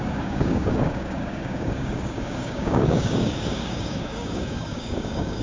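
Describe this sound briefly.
Turbine helicopter shutting down after landing.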